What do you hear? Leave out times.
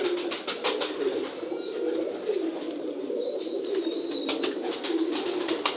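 Domestic pigeons cooing continuously, a dense overlapping murmur of low coos.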